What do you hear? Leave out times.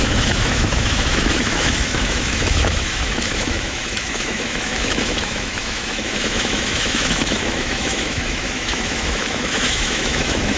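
Mountain bike rolling downhill on a forest trail, its tyres running through dry leaf litter and over dirt and gravel in a continuous rushing crunch.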